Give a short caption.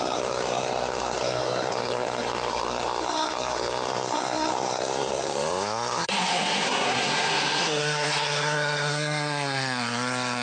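Petrol chainsaws revving and cutting logs, the engine pitch rising and falling as the saws bite into the wood and free up again.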